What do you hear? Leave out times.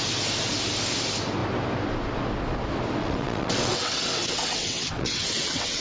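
Undercoating spray gun with a wand spraying Fluid Film oil rust-proofing onto a truck's underbody.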